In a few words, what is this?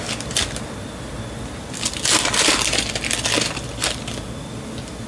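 card pack wrapper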